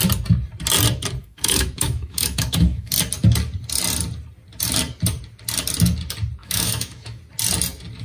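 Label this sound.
ratchet wrench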